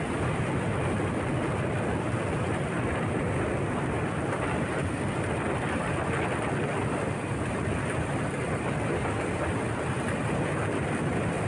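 Steady rumbling rush of wind on the microphone and road noise from riding along a road in a moving vehicle, with no separate events standing out.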